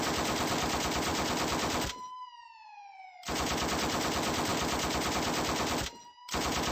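Sustained automatic gunfire from a line of riot police, a dense rapid rattle of shots. It breaks off twice, and in the first pause a slowly falling tone sounds.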